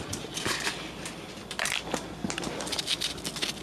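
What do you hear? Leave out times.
Dry fallen leaves crinkling and crackling in irregular short bursts as they are gathered up by hand into a plastic basket.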